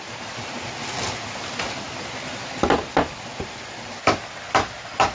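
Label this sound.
chopping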